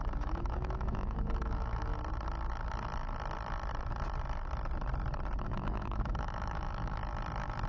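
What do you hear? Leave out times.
Turbocharged Ford Focus ZX3's four-cylinder engine heard from inside the cabin, running loud and steady as the car drives, mixed with road noise.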